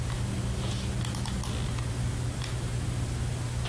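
Light clicks from working a computer: a quick run of about five clicks a little over a second in, then single clicks later, over a steady low electrical hum.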